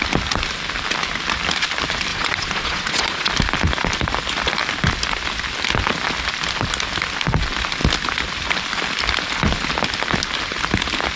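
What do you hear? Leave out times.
Rain falling on an umbrella in a broadleaf forest: a steady hiss of rain with many sharp drops tapping at irregular intervals.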